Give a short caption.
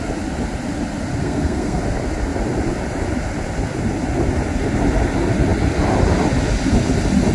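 Wind buffeting the microphone together with the wash of surf.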